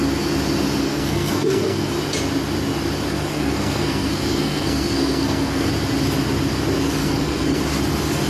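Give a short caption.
A steady machine hum runs throughout, with scattered clicks, knocks and scrapes of a steel hand trowel working mortar against floor tiles.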